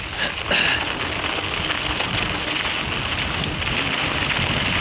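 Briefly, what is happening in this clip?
Vehicle tyres crunching and crackling over a loose gravel road while driving, with a low rumble underneath.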